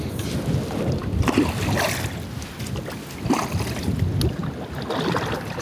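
Double-bladed kayak paddle stroking through calm water on alternate sides, with a short splash of the blade about every second. Wind rumbles on the microphone underneath.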